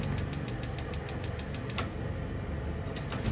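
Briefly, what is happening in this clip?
Pork and eggplant boiling in water in a frying pan: a steady low bubbling rumble with scattered small pops and crackles.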